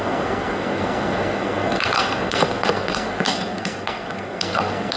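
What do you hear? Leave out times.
A spoon clicking and scraping against a small plastic tub as date paste is scooped out into a pot.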